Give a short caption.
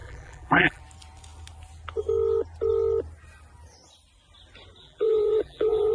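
Mobile phone ringback tone heard through the phone's speaker: a double beep.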